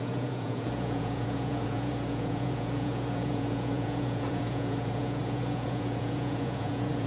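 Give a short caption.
Steady hum of a kitchen range hood fan.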